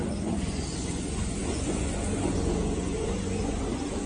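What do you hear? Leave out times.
Keihan 5000 series electric commuter train running past on the rails, a steady rumble of wheels and cars with a few faint clicks.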